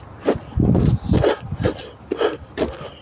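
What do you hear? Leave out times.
Footsteps of a person walking along a road, an irregular run of short scuffs and crunches, with louder low rumbling thumps of a hand-held phone being jostled at the microphone.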